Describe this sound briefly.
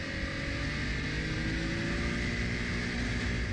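ATV engine running while being ridden.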